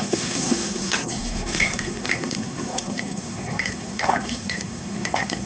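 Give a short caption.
Close-miked eating of soft chilled dessert off a wooden spoon: wet chewing with many small sticky clicks and lip smacks.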